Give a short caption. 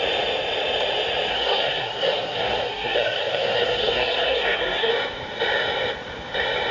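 Hiss and band noise from an amateur HF transceiver's speaker on single sideband.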